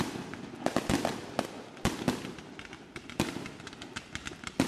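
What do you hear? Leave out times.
Aerial fireworks going off in a dense barrage.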